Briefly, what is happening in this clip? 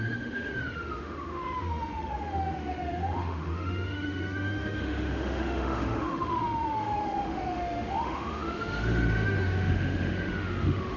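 Fire engine siren wailing over a low rumble. In each cycle the tone rises quickly, holds briefly at the top.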